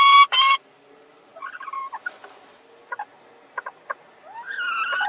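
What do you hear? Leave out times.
Laying hens squabbling over one nest box.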